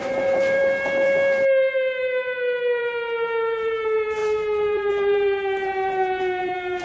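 Wartime air-raid siren wailing, its pitch sliding slowly and steadily downward. A rumbling background noise under it cuts off suddenly about one and a half seconds in.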